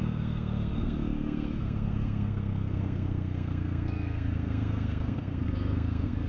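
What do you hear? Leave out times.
Motorcycle engine running under way, heard from the rider's seat. The engine note shifts in pitch several times.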